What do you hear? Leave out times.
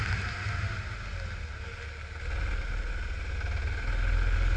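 Onboard sound of a go-kart running on a wet track.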